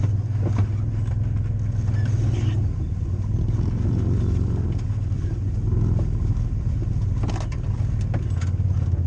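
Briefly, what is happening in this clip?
Off-road vehicle engine running steadily at low trail speed, its pitch wavering a little with the throttle, with occasional knocks and rattles from the rough trail.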